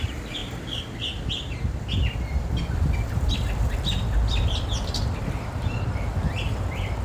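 Small songbirds chirping and singing, a quick run of short high notes throughout, over a low steady rumble.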